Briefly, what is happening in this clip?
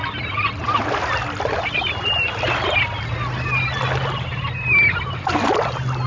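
A flock of gulls calling, many short squawks overlapping.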